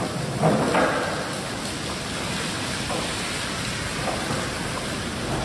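Steady rain falling on pavement, with two sharp knocks from a skateboard about a second in.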